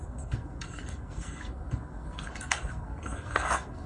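Hands handling small plastic phone accessories and packaging: scattered light clicks and taps, with a short rustle a little before the end.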